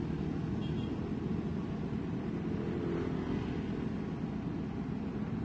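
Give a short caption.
Heavy diesel machinery running at a steady low rumble, its pitch drifting up and down, as a Komatsu PC78 excavator crawls down a self-loader truck's ramps, mixed with passing road traffic.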